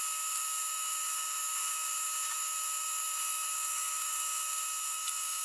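Metal lathe running steadily with the carriage on power feed, turning down a mild steel spindle: a steady, even whine with no breaks.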